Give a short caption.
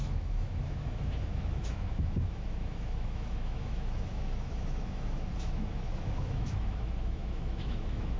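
Small passenger ferry's engine droning low inside the cabin while the boat comes alongside the pier, the drone easing and rising in steps as it manoeuvres, with a few faint clicks and knocks.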